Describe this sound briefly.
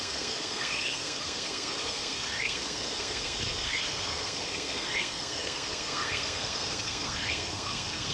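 Steady high hiss of a late-summer insect chorus.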